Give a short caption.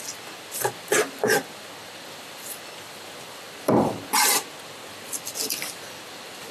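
Kitchen knife chopping and cutting a wet, skinned fish on a cutting board: scattered sharp knocks of the blade hitting the board.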